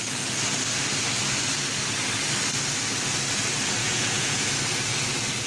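Bone-in beef steak sizzling steadily in a ridged grill pan, a constant hiss of fat and juices frying.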